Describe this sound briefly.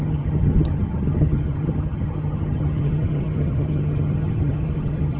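Panasonic Envio split air conditioner indoor unit running just after power-on: a steady hum from its fan.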